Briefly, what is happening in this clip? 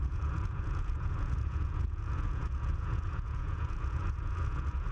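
Wind buffeting the microphone of a bike-mounted action camera on a fast road descent: a loud, steady, deep rumble with the hiss of the bicycle's tyres rolling on asphalt.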